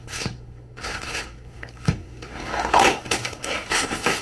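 Hands handling a cardboard trading-card box and the packs and packing inside it: rustling and scraping in several short bursts, the loudest about three seconds in.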